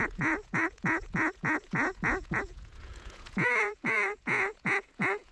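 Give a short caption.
Canada goose call blown in strings of short honks and clucks.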